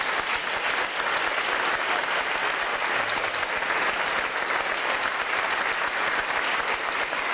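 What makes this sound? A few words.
audience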